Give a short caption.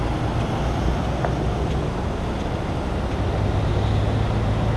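Steady road traffic noise from vehicles passing on a highway, with a low rumble that swells several times as vehicles go by.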